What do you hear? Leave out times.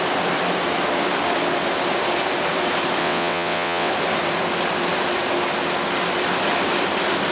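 Automatic paper collator running steadily: a continuous mechanical whirring of its rollers and drive, over a constant low hum.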